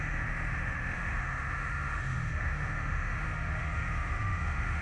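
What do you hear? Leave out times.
Cruiser motorcycle engine heard from the rider's seat, pulling away with its pitch rising. After an abrupt cut, another cruiser runs steadily along a road, engine hum under wind noise, its pitch shifting with the throttle several times.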